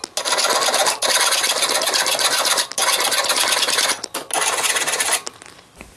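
Metal file rasping over the metal drive rod of a La-Z-Boy electric recliner mechanism, filing down burrs so the rod will slide out smoothly. It comes in runs of one to two seconds with brief pauses between them and stops about five and a half seconds in.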